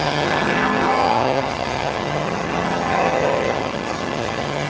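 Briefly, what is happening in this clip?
McDonnell Douglas MD-80-series airliner taxiing, its rear-mounted Pratt & Whitney JT8D engines running at low thrust with a steady high whine over a hiss.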